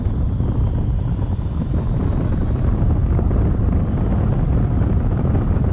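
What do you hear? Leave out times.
Loud, steady wind rushing over and buffeting a hang glider's wing-mounted camera microphone in flight.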